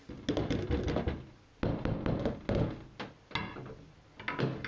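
About ten sharp knocks and clicks, irregularly spaced, from handling a Kenwood stick blender and its plastic beaker: the blender's metal shaft is taken out of the beaker and set down on a steel worktop.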